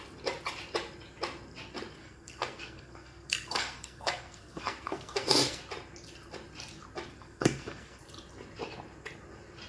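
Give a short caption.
A person eating close to the microphone: wet, irregular chewing and mouth-smacking clicks as she chews stir-fried seafood suki noodles.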